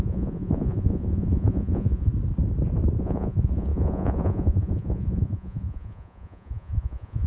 Soundscapes > Urban
A windy street in the city
City, Wind